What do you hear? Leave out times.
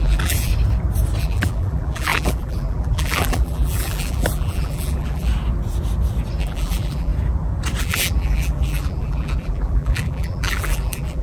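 Small hardback paper notebook being handled: its pages turned, with scattered light taps and clicks.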